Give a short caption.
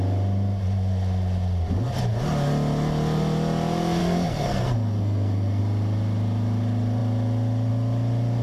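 A VW Beetle rally car's air-cooled flat-four engine, heard from inside the cabin, running hard at high revs.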